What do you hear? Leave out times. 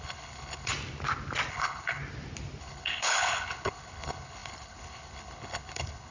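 Small plastic novelty makeup case being handled and opened: a quick cluster of light clicks and taps.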